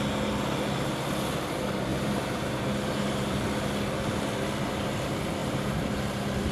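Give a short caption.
Kubota M6040SU tractor's diesel engine running steadily under load while tilling a field.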